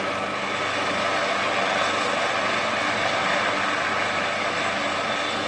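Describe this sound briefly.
AgustaWestland AW139 helicopter running on the ground with its main rotor turning: the twin Pratt & Whitney Canada PT6C-67C turboshaft engines give a steady turbine whine over the rotor noise.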